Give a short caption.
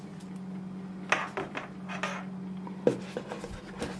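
Cardboard packaging and paper inserts being handled: rustling and scraping with several sharp clicks and taps, over a steady low hum.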